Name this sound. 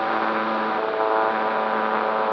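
electric motor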